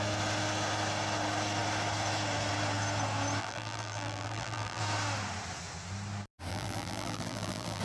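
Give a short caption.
Crawler bulldozer's diesel engine running steadily as the dozer pushes soil and rock with its blade.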